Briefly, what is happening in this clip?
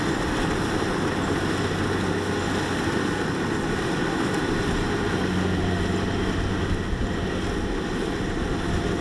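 Kubota combine harvester running steadily, its diesel engine giving a low, even hum under a dense mechanical noise.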